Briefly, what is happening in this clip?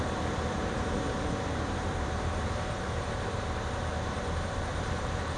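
Crawler drill rig for soil nailing running steadily, a constant mechanical hum with a thin steady whine over it.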